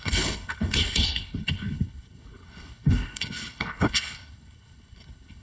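A run of light clicks and knocks from a clear plastic fret-slot template and a wooden fretboard blank being handled and set down on a wooden workbench, with a louder knock about two and a half seconds in. Two short sliding, brushing sounds as the template is pushed into line.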